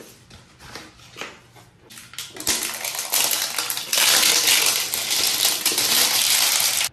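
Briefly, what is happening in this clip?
Small plastic toy kitchen pieces and their packaging being handled: light clicks, taps and clatter throughout.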